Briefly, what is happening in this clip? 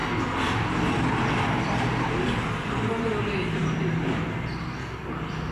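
Sound of an indoor futsal match played back through a screen's speaker: indistinct shouts from players and the bench over a steady hall noise.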